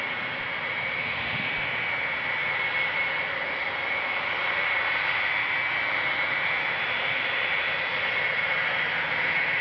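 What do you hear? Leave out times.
Boeing E-3A AWACS's four TF33 turbofan engines running at taxi power: a steady jet engine rush with a high, steady whine on top.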